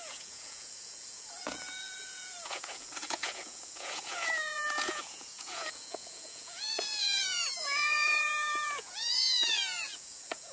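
Domestic cats, an adult and a kitten, meowing repeatedly for food. Short calls come every second or two and crowd together and overlap in the middle, with a few light clicks in between.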